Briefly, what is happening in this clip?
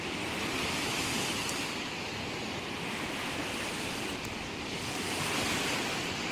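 Sea waves breaking in the shallows among rocks.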